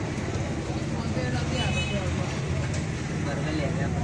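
Steady low rumble with indistinct voices over it.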